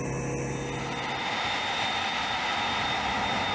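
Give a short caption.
A steady low hum.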